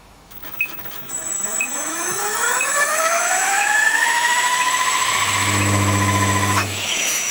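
Small RC autogyro's brushless prerotator motor spinning up the rotor through a 3D-printed gear pinion: a whine that rises in pitch from about one and a half seconds in, levels off, then cuts off suddenly about six and a half seconds in. A low hum joins shortly before the whine stops.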